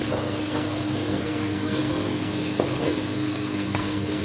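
Diced carrots and green bell pepper sizzling in oil in a pot while stirred with a wooden spoon: a steady hiss with a few faint scrapes of the spoon.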